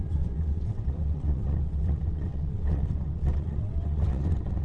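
Airbus A320-family airliner rolling out on the runway after touchdown, heard from the cabin: a loud, steady, low roar of the wheels and engines, with a few short knocks scattered through it.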